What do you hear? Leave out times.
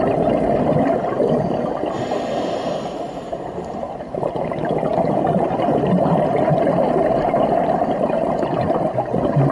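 Scuba diver breathing through a regulator underwater.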